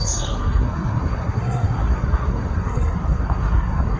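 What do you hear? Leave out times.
Steady wind with a low rumble throughout, and birds chirping now and then above it: short high calls, three of them clearer than the rest, spread through the recording.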